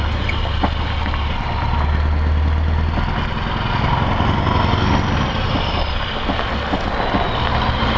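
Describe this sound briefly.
Scania R500's V8 diesel engine heard from inside the cab, pulling the truck along at low revs with about 25 tonnes of gravel aboard.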